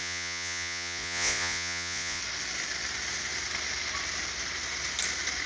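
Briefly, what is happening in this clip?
Small clicks and taps of hands fitting wire connectors and parts onto a Riso duplicator's thermal print head, over a steady hiss.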